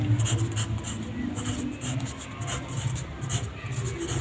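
Pencil writing on graph paper: a run of short, irregular scratching strokes as letters are written out.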